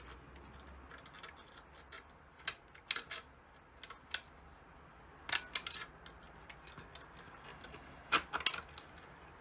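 Scattered sharp clicks and metallic clinks in small clusters: bolts, springs and a thin metal tool knocking against a hard 3D-printed plastic part as it is assembled.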